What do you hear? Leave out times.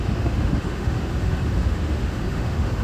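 Steady low rumble of idling engines around a level crossing, with an electric multiple-unit train standing at the platform.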